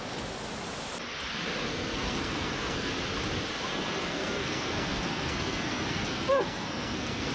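Steady rush of river rapids, with wind buffeting the microphone, getting louder about a second in. A single short falling call, the loudest moment, comes about six seconds in.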